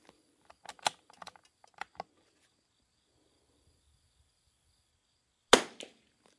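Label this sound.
rifle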